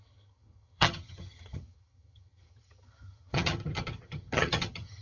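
Glass shower door swung shut with a thunk about half a second in, then knocking and rattling against its frame for about a second and a half as it is handled again near the end.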